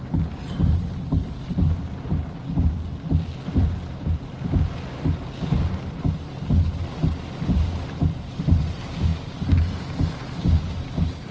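Storm wind buffeting the phone's microphone: a low, rumbling, irregular pounding of two or three gusts a second over a steady low hum.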